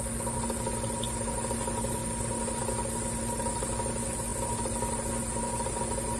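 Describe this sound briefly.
Small 1x42 belt grinder running steadily, its motor and belt giving an even hum with a fixed whine, while stainless pin stock is touched up lightly on the slack belt section.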